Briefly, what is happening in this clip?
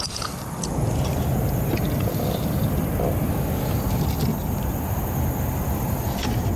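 A small largemouth bass is reeled to a boat and swung out of the water, with a few sharp clicks and splashes.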